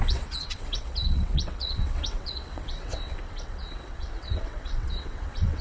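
A single bird repeating a short, sharp chirp about three times a second, over low, irregular thuds.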